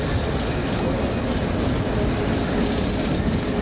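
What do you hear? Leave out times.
Trains moving on track: wheels clattering over the rails with clicks and brief squeals, and a small diesel shunting locomotive running as it moves through the yard.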